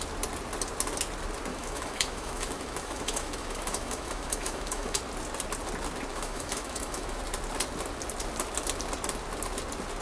King County, WA, USA - Carnation Rain 01
Rain recorded on porch, house in old growth forest.
1 January 2014, 12:00